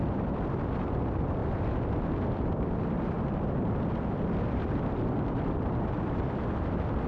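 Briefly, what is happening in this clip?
Steady road and wind noise from a vehicle driving along, an even rumble with no changes.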